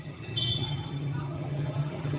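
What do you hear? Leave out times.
Street traffic.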